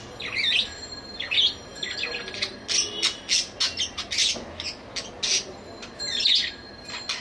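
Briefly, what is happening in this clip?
Several budgerigars chirping and chattering: a continual stream of short, high calls.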